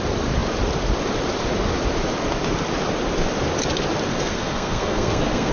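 Fast-flowing river rushing over a cobble bed, a steady rush of water, with wind gusting on the microphone and a few faint ticks midway.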